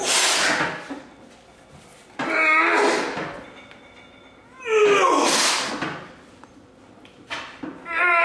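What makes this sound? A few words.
breathing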